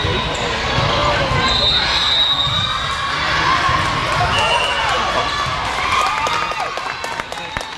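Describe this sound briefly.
A volleyball being bounced and struck during play on a gym court, heard over steady spectator chatter in a large hall.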